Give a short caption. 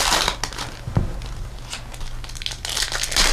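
Foil trading-card pack wrappers crinkling and tearing open, one pack after another.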